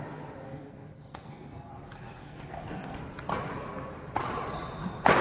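Badminton rally in a sports hall: sharp racket hits on the shuttlecock about a second apart in the second half, with brief high squeaks of court shoes, the loudest hit near the end.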